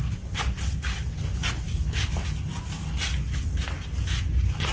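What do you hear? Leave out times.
Footsteps of a person walking in sandals on a concrete path.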